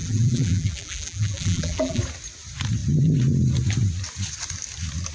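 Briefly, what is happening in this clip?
Heavy breathing of a tired person walking, in two long, low swells.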